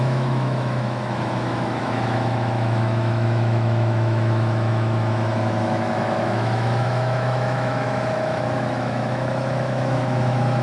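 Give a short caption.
Michigan Clark 175-A wheel loader's diesel engine running.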